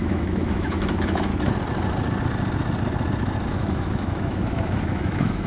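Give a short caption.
Ducati Panigale V4 superbike engine idling steadily, a low, even rumble.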